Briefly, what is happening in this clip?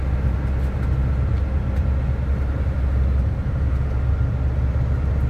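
Car driving along, heard from inside the cabin: a steady low engine and road drone with tyre noise.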